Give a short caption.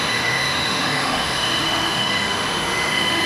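Electric angle grinder fitted with a polishing pad, running steadily with a high whine while it buffs a glass pane with polishing compound, the pad rubbing on the glass.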